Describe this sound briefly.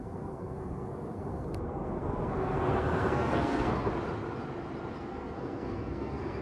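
Road noise of a moving vehicle.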